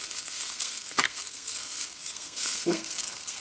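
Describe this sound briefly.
Thin white plastic shopping bag crinkling and rustling as it is handled and folded.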